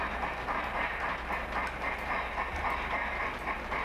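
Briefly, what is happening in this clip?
Lionel O-gauge model train, a Pere Marquette 1225 steam locomotive pulling a string of cars on plastic-based track, running past with a rhythmic clatter of wheels over the rail joints and a steady low hum.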